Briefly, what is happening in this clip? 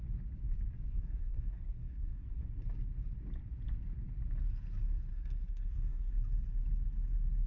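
Steady low rumble of a safari vehicle driving over rough ground, with occasional light knocks and rattles.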